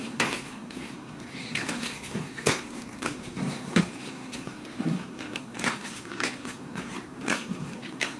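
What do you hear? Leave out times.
Newspaper and glossy magazine paper being crumpled and torn by a baby's hands: faint, irregular rustles and crinkles.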